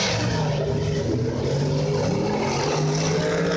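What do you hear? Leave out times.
Lifted mud trucks' diesel engines running hard at high revs as they churn through the deep mud hole, with steady hiss from the spray.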